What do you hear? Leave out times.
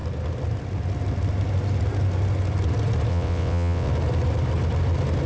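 Pulling tractor engine run hard under load.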